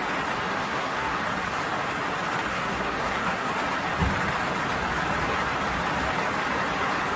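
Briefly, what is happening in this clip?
Steady rain falling, an even hiss of drops throughout.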